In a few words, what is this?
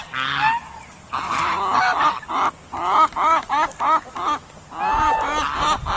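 goose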